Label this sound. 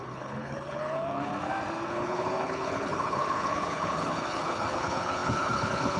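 electric motorbike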